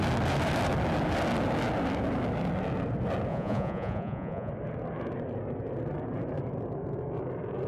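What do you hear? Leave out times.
F-16 fighter jets taking off on full afterburner.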